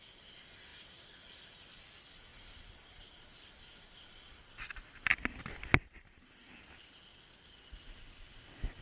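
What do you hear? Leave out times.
Handheld tub sprayer running, water hissing steadily onto a wet dog's coat.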